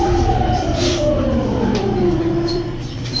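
Sotetsu electric train slowing to a stop: its motor whine falls steadily in pitch as it brakes, over the low rumble of the running gear.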